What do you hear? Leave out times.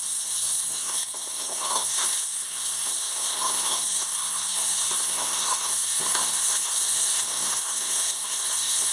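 Sliced shallots frying in oil in an aluminium wok with a steady high sizzle, stirred and scraped with a metal spatula.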